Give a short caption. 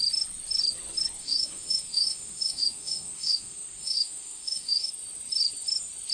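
Night insects chirping.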